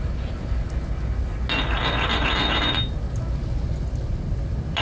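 Hand-turned spice grinder twisted over a pan, one steady grind of just over a second starting a little under two seconds in.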